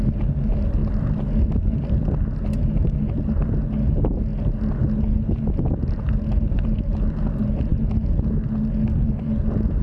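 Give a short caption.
Wind buffeting the microphone of a camera carried on a fast run: a loud, steady rumble with a steady low hum in it.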